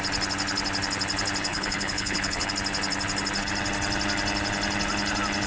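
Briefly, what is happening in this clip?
Insects trilling in a fast, even, high-pitched pulse over a steady low hum.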